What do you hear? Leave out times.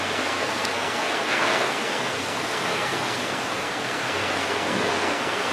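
Steady rush of wind over the microphone mixed with the wash of a choppy, whitecapped sea.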